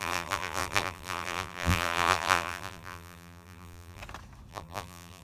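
Plastic-and-cardboard blister packs of Hot Wheels cars crinkling and clicking as they are flipped through by hand on a store's peg hooks, busiest about one and a half seconds in.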